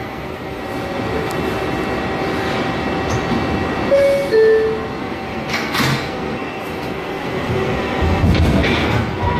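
Two-note descending door chime of an R142A subway car. About a second and a half later the sliding doors close with a thud. Near the end the train starts to pull away with a low rumble and a rising motor whine.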